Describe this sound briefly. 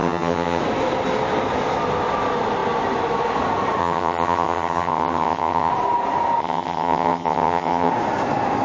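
Kyoto Municipal Subway 50-series train running, heard from inside the car: a steady rumble and rail noise.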